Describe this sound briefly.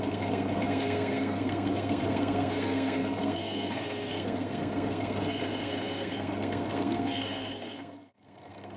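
Hand-finishing sounds on a small brass spoon: rubbing and brush scrubbing, alternating with a bench drill press motor running steadily for long stretches.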